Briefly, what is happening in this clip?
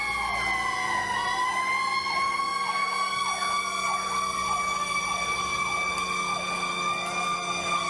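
Fire truck's Federal Q mechanical siren finishing its wind-up into a steady high wail.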